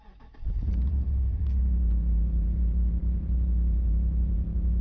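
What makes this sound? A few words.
car engine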